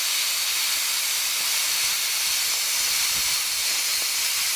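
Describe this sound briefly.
PrimeWeld CUT60 plasma cutter with a Tecmo IPT-60 torch, running at 60 amps and cutting through quarter-inch mild steel: a loud, steady hiss of the plasma arc and air.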